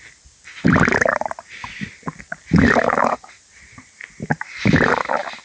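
Hungry human stomach gurgling: three loud, drawn-out gurgles about two seconds apart, with small pops in between. The empty stomach holds only water.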